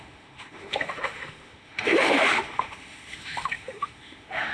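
Shallow water splashing and trickling, with one louder splash a little over one and a half seconds in and a shorter one near the end.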